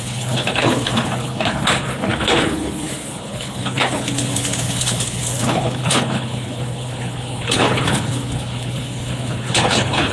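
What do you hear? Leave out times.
Hitachi hydraulic excavator's diesel engine running steadily, its note shifting as the bucket works through brush, roots and mud. About a dozen sharp cracks and knocks cut through the engine sound.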